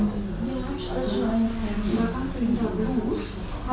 soundmap nrw: social ambiences/ listen to the people in & outdoor topographic field recordings
Cologne, Germany, 19 August 2009